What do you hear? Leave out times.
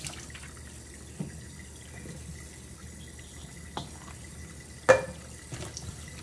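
A metal wok being handled and rinsed in a stainless steel sink: scattered knocks and clunks of metal.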